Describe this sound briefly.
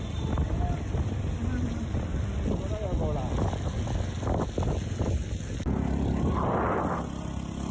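Motorcycle engine running while riding, with wind noise.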